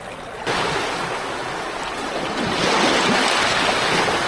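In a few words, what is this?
waves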